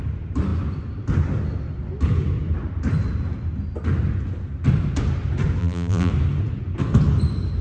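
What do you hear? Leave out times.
Basketballs being dribbled on a hardwood gym floor.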